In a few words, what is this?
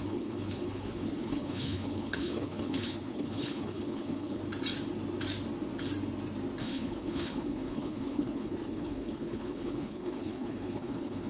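hammer and anvil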